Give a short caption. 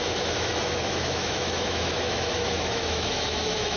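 Rolls-Royce Trent turbofans of a Boeing 777-300 running at taxi power as the airliner rolls past: a steady rushing noise with a whining tone that slowly falls in pitch.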